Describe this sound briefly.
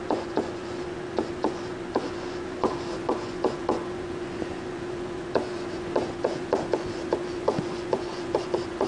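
A stylus clicking and tapping on a tablet screen while words are handwritten.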